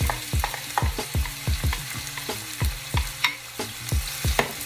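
Wooden spatula stirring and scraping chopped onion and scallion around a stainless steel pan, about three strokes a second, over the steady sizzle of the vegetables sautéing.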